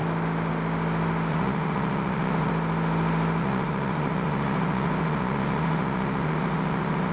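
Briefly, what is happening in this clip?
Old Frick circular sawmill running with its saw blade spinning free, a steady hum from the engine and flat belt drive.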